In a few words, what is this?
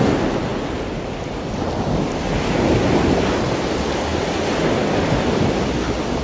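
wind and surf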